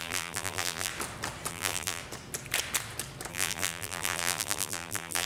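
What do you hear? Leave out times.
A group clapping hands together in a fast, steady, even rhythm.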